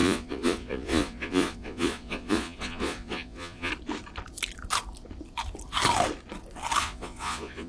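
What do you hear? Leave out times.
A chocolate bar being bitten and chewed close to the microphone, with many sharp, irregular crunches throughout.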